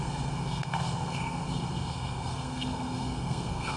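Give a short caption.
Sharp cracks of pitched baseballs hitting their target.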